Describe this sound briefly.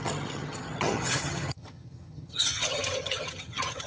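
Nunchucks being swung, with sharp clacks and clinks from the sticks and chain over steady outdoor background noise.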